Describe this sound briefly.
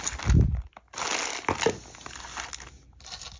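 Plastic bag crinkling and rustling as a necklace is handled and taken out.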